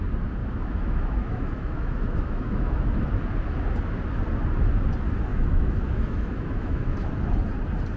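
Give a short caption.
Steady road traffic on a busy city street, cars running past with a low rumble.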